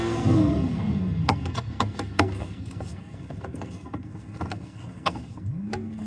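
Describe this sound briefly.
Scattered metallic clicks, taps and knocks of hand tools and parts as the original shift rod coupling is worked back into a classic VW Beetle's floor tunnel.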